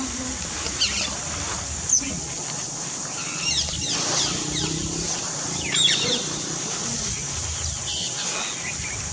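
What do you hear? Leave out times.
Wetland field ambience: many short, high bird chirps scattered through, over a steady high insect-like hiss.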